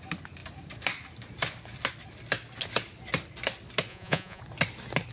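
A run of sharp snaps and cracks, irregular, about two or three a second, from dry bamboo stems and litter being broken or cut at the base of a bamboo clump while getting at a bamboo shoot.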